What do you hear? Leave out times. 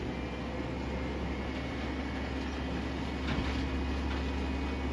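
Peterbilt 320 front-loader garbage truck's diesel engine running.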